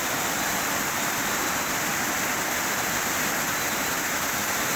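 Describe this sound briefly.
Small rocky stream rushing over stones: a steady, even rush of water.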